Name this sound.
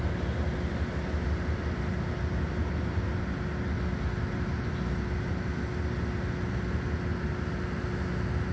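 freight train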